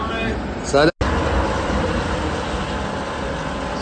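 A man's voice briefly in the first second, then a steady rushing noise from a large outdoor gas ring burner running under a cooking pot.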